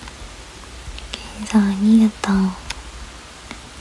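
Speech only: a young woman's voice, one short soft utterance in two parts about halfway through, otherwise a quiet room.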